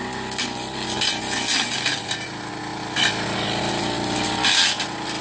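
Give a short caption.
Backpack two-stroke brush cutter running under load while cutting undergrowth. A rapid, irregular stream of sharp clicks and clinks comes from the spinning cutting head striking stems and debris.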